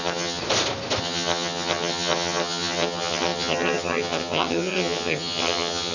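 A cleaning station's steel scraper blade scraping concrete residue off a steel formwork table, a dense run of scratching and clattering.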